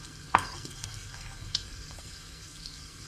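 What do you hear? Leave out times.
A spoon mixing potato and boondi chaat in a bowl.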